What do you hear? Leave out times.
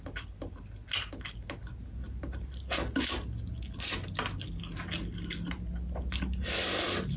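Close-miked chewing of fried fish eaten by hand: irregular crunches and wet mouth clicks.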